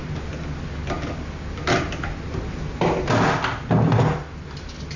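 Handling noises from tightening a drain hose clamp on a garbage disposal's dishwasher inlet: a small click about two seconds in, then two louder scraping knocks about a second apart.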